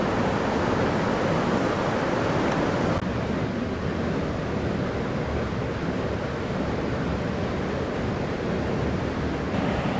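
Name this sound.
ambient noise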